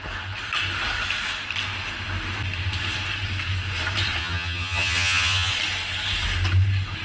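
Ice hockey skate blades scraping and carving on the ice, with sharp clicks of sticks and puck now and then and a louder scrape about four and a half to five and a half seconds in, over a steady low hum.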